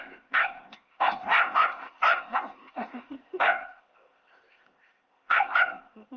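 Schnauzer barking in play: a quick run of sharp, high-pitched barks, each dropping in pitch at its tail, a pause of about two seconds, then two more barks near the end.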